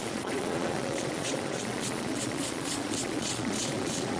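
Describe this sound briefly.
Small paintbrush stroking paint onto a carved wooden bust.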